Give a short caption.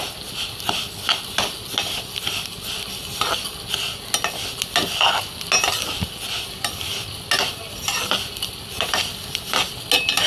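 Metal spatula stirring and scraping sesame seeds around a pan, a steady scratchy hiss broken by frequent irregular clicks and taps of the spatula against the pan.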